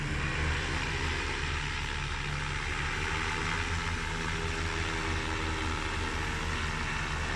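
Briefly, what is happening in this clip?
Propellers and motors of a JT30L-606 30-litre agricultural spraying drone.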